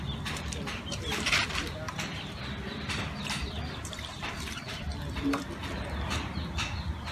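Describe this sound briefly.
Chickens clucking and small birds chirping over and over.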